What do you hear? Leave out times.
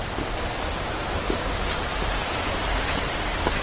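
Steady rushing noise with a deep, fluctuating rumble underneath.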